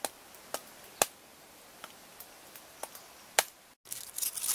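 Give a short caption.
A few sharp knocks.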